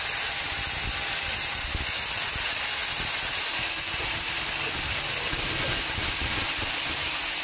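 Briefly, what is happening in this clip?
Electric angle grinder running steadily with its disc grinding down the shank of a bolt held in a vise: a continuous high whine over a dense grinding hiss.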